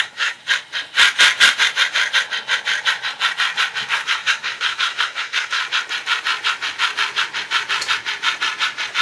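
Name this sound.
model locomotive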